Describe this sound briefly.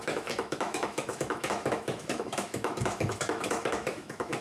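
Cake batter being beaten by hand with a utensil in a stainless steel mixing bowl.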